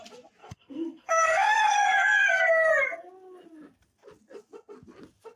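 A rooster crows once, about a second in: one long call of nearly two seconds that drops in pitch at the end. Quieter chicken clucks and small knocks follow.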